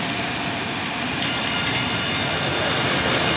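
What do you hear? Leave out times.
Alstom Citadis 403 tram passing close by on a curve: rolling noise and a steady high whine growing louder as it nears.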